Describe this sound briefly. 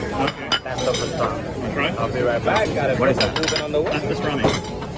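Busy deli counter: background chatter of a crowd of customers, with clinks of plates and cutlery and a few sharp knocks.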